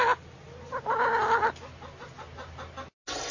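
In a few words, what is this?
chicken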